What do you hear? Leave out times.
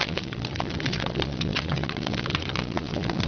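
Wood fire burning in a steel fire basket, with dense, steady crackling and popping over a low rushing noise.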